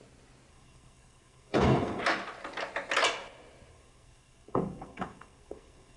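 A heavy studded door is shut with one loud thud about one and a half seconds in, followed by a second or two of rattling clicks. Footsteps on a hard floor begin near the end.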